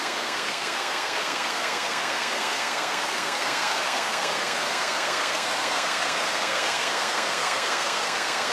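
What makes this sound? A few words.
waterfall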